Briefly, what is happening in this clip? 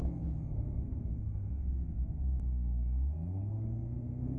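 Chevrolet Corvette C6 Z06's 7.0-litre LS7 V8 revving hard several times, each time climbing quickly in pitch and falling back.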